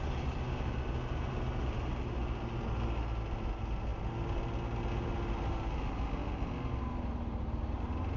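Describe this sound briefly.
Snowmobile engine running under way, heard from the rider's own sled.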